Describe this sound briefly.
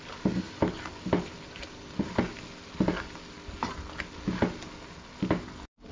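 A silicone spatula stirring and scraping a thick, sizzling milk-and-curd mixture in a hot nonstick wok as milk is poured in. A steady sizzle runs underneath.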